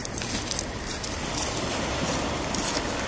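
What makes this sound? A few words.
ambient noise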